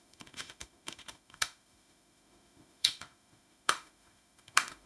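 Clear plastic Blu-ray case being handled: discs pressed onto the case's hubs and the case snapped shut, giving a run of light plastic clicks, then three sharp snaps about a second apart.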